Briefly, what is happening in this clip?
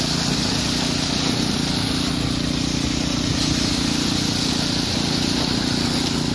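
Engines running steadily on a concrete pour: the concrete pump pushing concrete through the hose, and the small petrol engine of a concrete poker vibrator compacting the fresh concrete.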